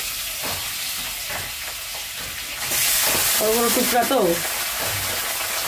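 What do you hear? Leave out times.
Raw chicken pieces going into hot oil in a steel wok and sizzling.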